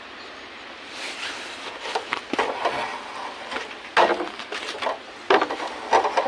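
Scattered crunches and knocks starting about a second in, with two sharp, loud knocks, the first about four seconds in and the second a second and a half later.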